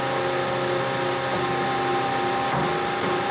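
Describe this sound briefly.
Hyd-Mech S20A automatic bandsaw running, a steady motor hum with the blade driving.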